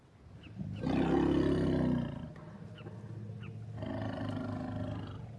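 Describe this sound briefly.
An elephant gives two deep calls.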